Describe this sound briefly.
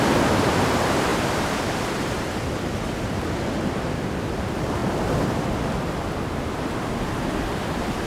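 Ocean surf.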